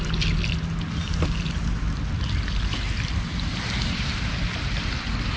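Campfire being put out with water: steady hissing and trickling on the embers, with scattered small crackles.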